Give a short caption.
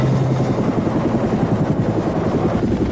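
Helicopter in flight, its rotor blades chopping in a rapid, even beat.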